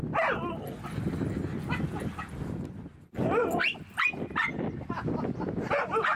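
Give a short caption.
Dogs vocalizing at close quarters while they play.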